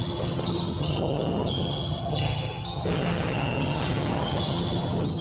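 Basketball game sounds: a ball bouncing on the court, with short high squeaks from sneakers on the floor, louder from about three seconds in.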